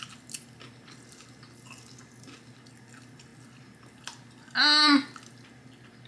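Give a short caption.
Close-up chewing and biting of a sauce-coated fried chicken drumstick: faint, scattered small mouth clicks and bites over a steady low room hum.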